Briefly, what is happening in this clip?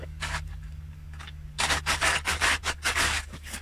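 Loose Lego bricks clattering in a plastic storage tub as hands rummage through them.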